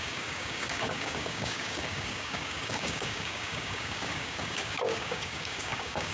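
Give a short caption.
Footsteps in rubber boots rustling and crunching through dry bamboo leaf litter, with scattered crackles and snaps.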